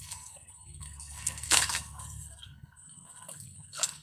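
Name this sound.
mud and water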